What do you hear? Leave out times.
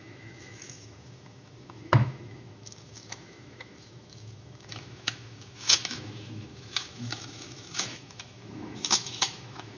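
Masking tape being peeled off the plastic case of a freshly spray-painted calculator.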